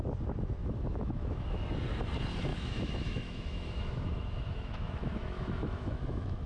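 Wind buffeting the microphone of an action camera on a moving road bike: a loud, gusty rumble with irregular thumps.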